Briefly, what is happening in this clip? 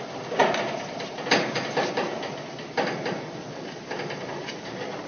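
Syrian hamster gnawing on the metal wire bars of her cage: faint scraping and clicking of teeth on metal, with a few louder clicks.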